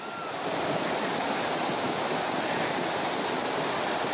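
Flash-flood torrent of muddy brown water rushing over and past rocks: a dense, steady rush of water that gets louder about half a second in.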